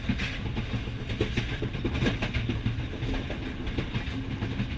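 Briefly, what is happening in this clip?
Sri Lanka Railways intercity train running, its wheels clattering over the rails, heard through an open carriage door.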